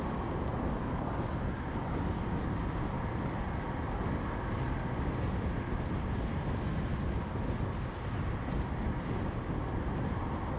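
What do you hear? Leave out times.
Steady engine and road noise of a moving vehicle, heard from on board while riding.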